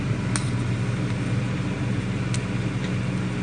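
A steady low mechanical hum, like a fan or appliance motor running, with two or three faint light clicks.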